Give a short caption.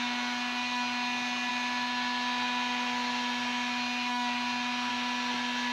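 Handheld electric grinder running at a steady high whine.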